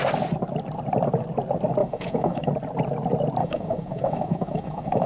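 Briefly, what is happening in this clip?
Fast river water rushing steadily.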